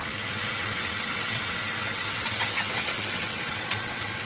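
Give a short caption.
Outdoor garden ambience: a steady background hiss with a faint low hum and a couple of faint clicks.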